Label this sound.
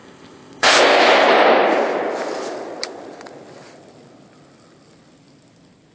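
rifle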